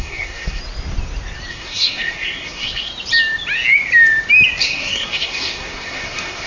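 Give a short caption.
Small songbirds chirping and singing in short, scattered phrases over quiet rural background noise.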